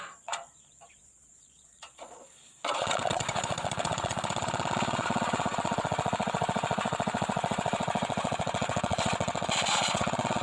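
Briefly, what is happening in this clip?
Small petrol engine of a mini cultivator (walk-behind tiller) being pull-started.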